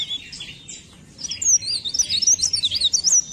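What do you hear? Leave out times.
Cikrak daun (mountain leaf warbler) singing.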